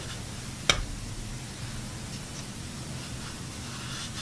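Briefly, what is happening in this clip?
Soft, scratchy strokes of a watercolor paintbrush on textured watercolor paper, in two short clusters.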